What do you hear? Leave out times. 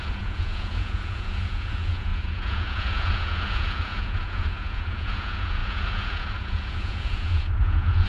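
Wind rushing over a GoPro HERO4's microphone in paragliding flight: a constant low buffeting rumble.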